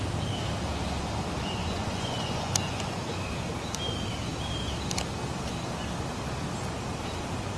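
Outdoor ambience: a steady hiss of wind and rustling leaves, with short high bird chirps recurring every second or so.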